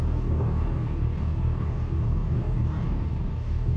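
Snowmobile engine running steadily under way, a constant low drone that neither rises nor falls.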